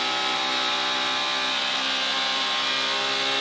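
Ford Fiesta RWD rally car's engine running at steady, high revs with an almost constant pitch as it is held flat along a straight, heard from inside the cabin over tyre and road noise.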